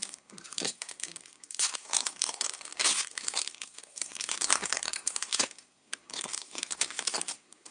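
Foil Pokémon booster-pack wrapper crinkling and tearing as it is pulled open by hand, a dense run of crackles that thins out about seven seconds in.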